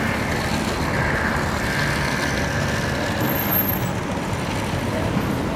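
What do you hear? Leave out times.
Busy city street ambience.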